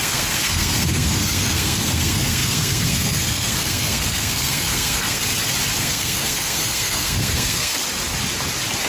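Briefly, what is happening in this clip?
Hail and heavy rain pelting a lawn, pavement and parked cars: a dense, steady hiss.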